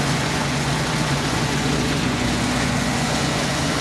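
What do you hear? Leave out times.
Engine-driven ice blower running steadily, blasting crushed ice through a large flexible hose to lay artificial snow: a dense rushing hiss over a low machine hum.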